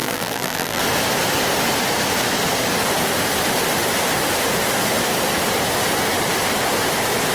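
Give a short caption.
Muddy canal water pouring out through concrete sluice gates and churning in the channel below, a steady, loud rush of turbulent water.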